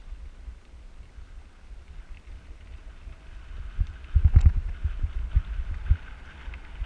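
Mountain bike riding over a gravel track: the tyres crunch steadily on the loose stones while bumps jolt the bike and its mounted camera, giving low rumbling thumps, with a run of heavier knocks about four and a half seconds in.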